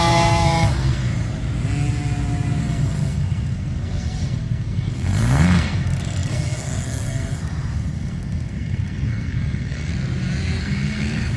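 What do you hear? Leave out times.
Dirt bike engines revving up and down as riders go round the motocross track.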